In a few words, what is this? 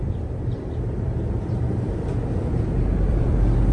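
rumble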